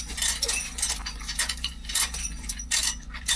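Steel chain links clinking and rattling in short, irregular clicks as the chain is handled around a concrete block, over a steady low hum.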